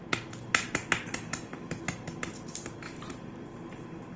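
Hard-boiled egg shell being cracked and peeled by hand: a quick run of small sharp clicks and crackles that thin out and stop about three seconds in.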